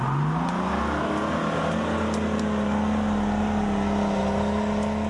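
Off-road 4x4 truck's engine revving up over about a second and a half and held at high revs under load, dropping back near the end.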